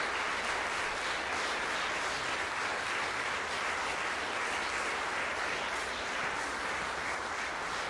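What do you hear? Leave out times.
Large audience applauding.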